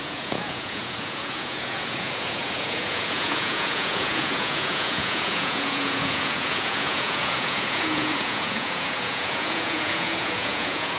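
Fast-flowing stream water rushing over rocks: a steady hiss that grows louder about three and a half seconds in.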